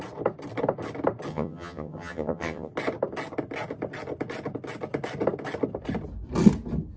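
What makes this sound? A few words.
ratchet wrench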